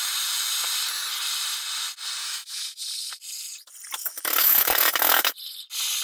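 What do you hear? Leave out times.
Handheld gas torch hissing steadily while heating copper pipe and copper sheet for soldering. The hiss breaks off and resumes several times.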